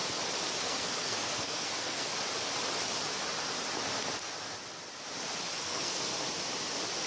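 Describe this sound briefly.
A waterfall rushing steadily close by.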